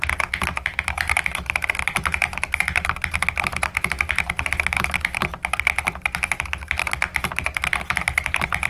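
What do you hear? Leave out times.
Fast, continuous typing on a custom 60% mechanical keyboard with a 3D-printed PLA case, NK Silk linear switches and MT3 keycaps, the case dampened with foam and poly-fil: a dense stream of keystrokes.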